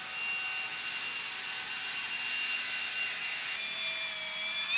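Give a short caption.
Battery-powered leaf blower running: a steady rush of air with a high motor whine.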